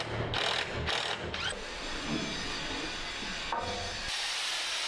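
Tool work on cedar wall planking: a run of short rasping strokes about every half second, then a steady hiss from about four seconds in.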